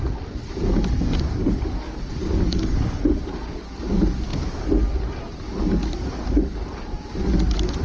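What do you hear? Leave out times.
Wind buffeting the microphone.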